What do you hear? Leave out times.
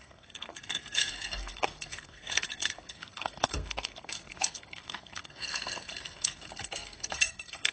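Dogs eating dry kibble from a plate close to a microphone: irregular crunching and kibble clinking against the plate, with a few louder knocks.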